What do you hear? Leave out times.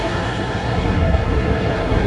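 A DB Class 612 diesel multiple unit passing on the rails.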